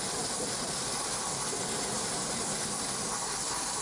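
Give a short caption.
Dry ice blasting gun firing a steady, unbroken high hiss of compressed air and dry ice pellets against a car's front strut and wheel-well parts.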